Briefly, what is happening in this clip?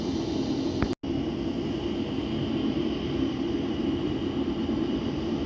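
Steady jet-aircraft whine and rumble from a parked Boeing 737-500.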